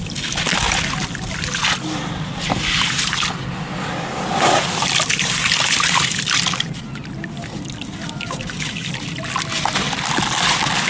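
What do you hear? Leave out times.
Crumbly concrete chunks crushed and crumbled by hand, the grit and powder pouring and pattering into water in a basin in repeated gritty surges with scattered small cracks.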